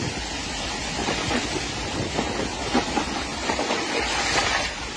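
Heavy rain and strong wind in a violent thunderstorm: a dense, steady rushing noise with faint crackle, easing slightly near the end.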